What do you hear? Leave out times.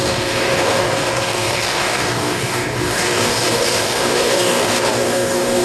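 Small pen-turning lathe running with a steady motor hum. It cuts in abruptly after a brief silence.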